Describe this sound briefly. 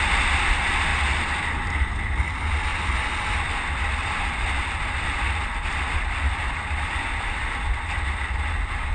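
Rushing wind buffeting a helmet-mounted GoPro HD Hero camera while riding a road bike, with a constant low rumble and a hiss of wind and road noise.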